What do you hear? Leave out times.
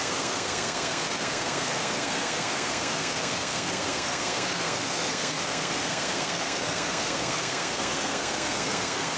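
Steady hiss of rain falling.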